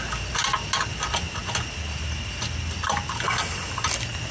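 Lug nuts being threaded onto wheel studs by hand: a scattering of light metallic clicks and ticks at irregular intervals.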